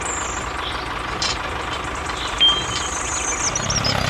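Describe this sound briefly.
A tractor engine running steadily with a low rumble. A few short high beeps and chirps sound over it.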